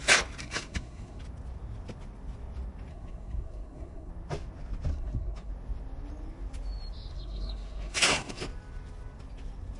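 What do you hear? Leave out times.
Sharp knocks and clacks at irregular intervals, typical of hand work with tools and lumber.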